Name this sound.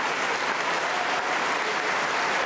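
applause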